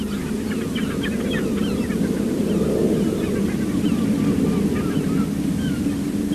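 Dense chorus of a large seabird colony, chiefly northern gannets: a steady mass of harsh, low calls, with many short, higher calls scattered over it.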